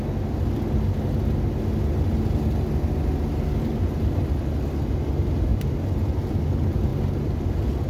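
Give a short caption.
Car engine running steadily, with tyre and road rumble from driving on snow, heard from inside the cabin.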